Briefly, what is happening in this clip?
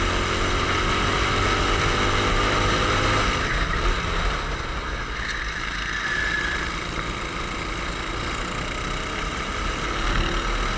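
Racing kart engine heard from on board at race pace, running continuously. Its pitch rises again and again as it accelerates out of the corners.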